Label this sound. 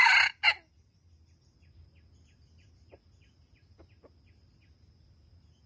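rooster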